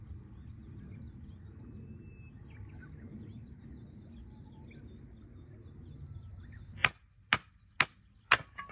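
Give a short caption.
Birds chirping over wind rumbling on the microphone.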